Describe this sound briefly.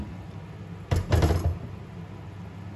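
Meat and a thin chilli-garlic sauce bubbling in a nonstick frying pan over a gas burner, a steady low simmer.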